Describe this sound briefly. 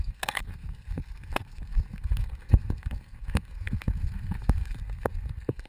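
Rapid rhythmic thumping of a dog's galloping strides, picked up by a GoPro strapped to its back: paws striking the forest floor and the harness-mounted camera jolting with each stride, with sharper clicks and rustles mixed in.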